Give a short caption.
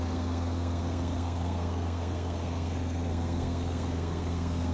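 Light aircraft's piston engine and propeller running with a steady, loud low drone.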